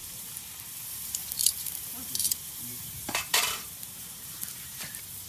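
Skewered pork belly sizzling over charcoal on a small grill grate, with a steady hiss and several sharp spitting pops, the loudest a little after three seconds in, as melting fat bubbles and drips onto the coals.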